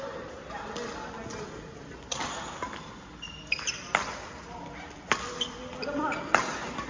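Badminton rally: a racket strikes the shuttlecock with a sharp crack about every one to two seconds, four or five hits in all, the last two the loudest, over the voices of players in the hall.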